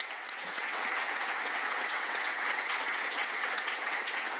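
Audience applauding, a dense steady clatter of many hands clapping that builds over the first second and then holds.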